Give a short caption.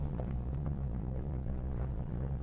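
Wind buffeting the microphone of a bike-mounted action camera on a fast road descent at about 45 km/h: a loud, steady rushing roar.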